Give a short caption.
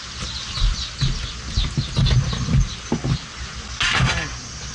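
A run of light knocks and rustles.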